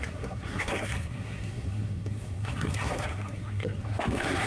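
Large blue catfish thrashing at the surface beside the boat, water splashing and sloshing over a steady low hum, with two loud knocks near the end.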